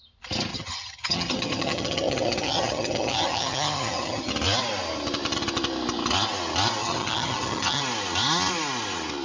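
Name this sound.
chainsaw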